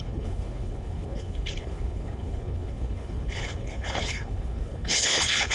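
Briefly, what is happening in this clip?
Steady low hum of a room's ventilation.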